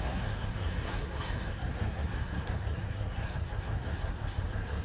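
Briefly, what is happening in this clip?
Diesel locomotive engine running steadily: a deep hum with a fast pulsing beat and a thin steady whine above it.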